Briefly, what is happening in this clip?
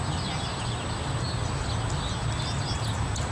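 Open-air ambience.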